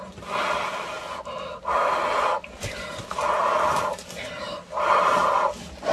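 A person blowing hard, breath after breath, across wet acrylic paint on a tile to push out a bloom: a series of five or six short rushes of breath, each under a second, with brief pauses between.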